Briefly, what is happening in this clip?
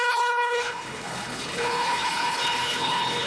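Car horns of a wedding convoy honking continuously as the cars pass, several horns at different pitches held long and overlapping.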